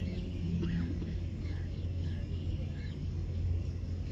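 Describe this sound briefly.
Several small birds chirping, short rising-and-falling notes repeating and overlapping, over a steady low rumble.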